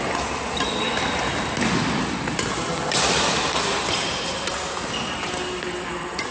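Badminton rally: rackets striking the shuttlecock in a string of sharp hits about a second apart, the loudest about three seconds in, each ringing on in the big hall.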